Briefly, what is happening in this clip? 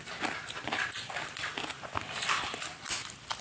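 Close-miked eating sounds.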